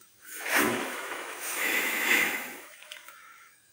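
A person breathing close to the microphone: a short breath about half a second in, then a longer, soft breath that fades out before the three-second mark.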